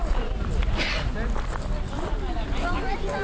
lindlar, bergisches freilichtmuseum, visitors
ambience of visitors, here mostly families on a sunday, walking around in the traditional farm yard of the museum
soundmap nrw - social ambiences and topographic field recordings